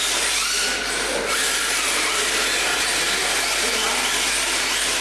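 Two rear-wheel-drive RC drift cars running in tandem, their electric motors whining up and down in pitch as the throttle is worked through the drift, over a steady hiss from the sliding tyres. The sound drops briefly about half a second in.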